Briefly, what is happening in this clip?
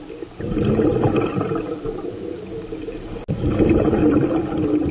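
Scuba diver breathing through a regulator underwater.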